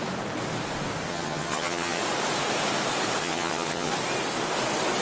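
Steady rush of flowing floodwater. About two seconds in it cuts abruptly to a brighter, somewhat louder rush of water.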